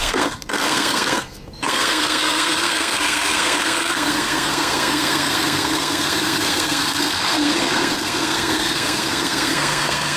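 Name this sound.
blender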